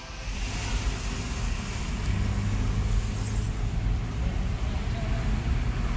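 Steady road noise from inside a moving car at speed: low engine and tyre rumble with a hiss of tyres on the road.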